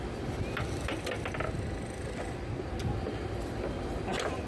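Foosball table in play: the ball and rods knocking, with a quick run of sharp clacks about a second in, another single clack, and a louder one near the end, over a steady low background rumble.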